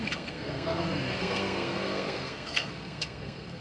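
Cordless drill-driver motor whining as it spins a bolt into a motorcycle top-box bracket, running steadily for about two seconds and then fading, with a few sharp clicks.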